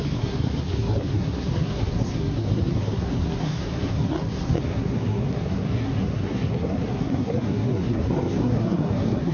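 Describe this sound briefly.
Wind buffeting the phone's microphone.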